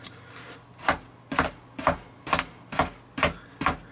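Blue plastic sand-cutter tool chopping down through a loaf of kinetic play sand onto a cutting board, a sharp tap at each stroke. The chops start about a second in and come evenly, about two a second.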